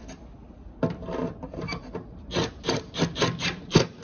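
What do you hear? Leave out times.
A screw being turned into the furnace's sheet-metal bracket with a hand screwdriver.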